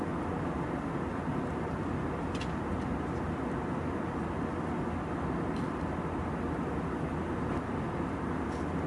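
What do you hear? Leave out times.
Steady cabin drone of an Airbus A320 in flight, a mix of engine and airflow noise, with a few faint clicks.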